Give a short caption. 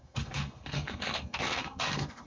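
Plastic Diet Mountain Dew bottle handled on a wooden table.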